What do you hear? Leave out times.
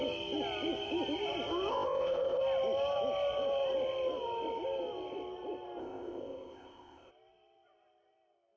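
Ambient passage of an atmospheric black metal recording. Many short wavering calls rise and fall in pitch over steady held high tones.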